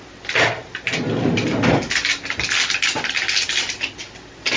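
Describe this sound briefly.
A pregnancy test's wrapper being torn open and crinkled by hand.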